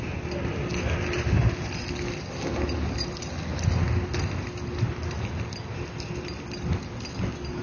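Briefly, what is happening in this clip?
Walking noise: uneven footsteps and rubbing against the handheld phone, with faint light metallic jingling throughout.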